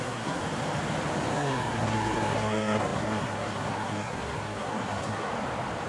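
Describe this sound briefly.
Road traffic going by, a steady rush that swells and fades as vehicles pass, under a low engine hum that shifts in pitch.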